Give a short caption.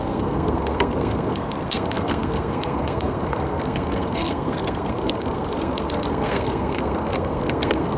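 Birds pecking: many irregular, sharp little clicks and cracks, scattered unevenly, over steady low background noise.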